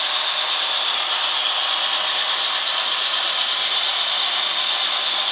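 HO scale model freight train of covered hopper cars rolling along the track: a steady, even rolling noise of small metal wheels running on the rails.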